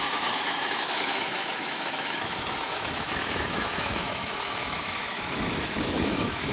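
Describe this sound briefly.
Large-scale electric RC monster truck driving on pavement: its brushless motor and geared drivetrain whirring steadily along with tyre noise.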